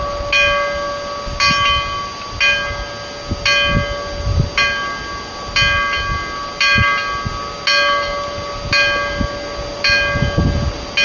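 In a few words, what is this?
crossing bell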